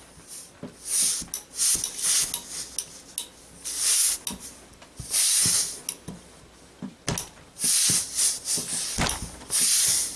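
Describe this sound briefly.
A clothes iron being worked over a knit fabric piece on a table to press fusible stay tape on.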